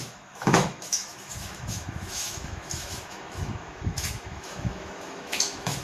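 Cardboard strips and a hot glue gun being handled and set down on a worktable: a sharp knock under a second in, then light irregular taps and scrapes.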